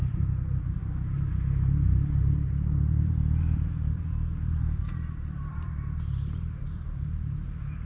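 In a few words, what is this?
rumble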